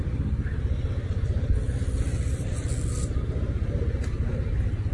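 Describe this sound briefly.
Steady low rumble.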